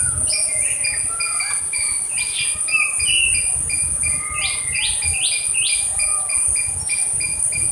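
Birds chirping and calling in short, curving calls over a steady high-pitched insect drone, with a quick chirp repeating several times a second.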